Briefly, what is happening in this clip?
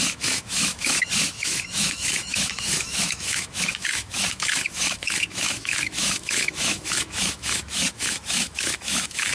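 Bow drill with a ceramic spindle spinning in a softwood fireboard for friction fire-making: fast, even back-and-forth strokes, each with a high squeak and rasp.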